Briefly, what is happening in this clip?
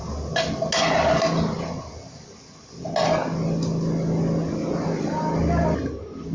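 Spatula scraping and knocking against a nonstick frying pan in several short bursts as diced sausage is stirred and scooped out onto a plate.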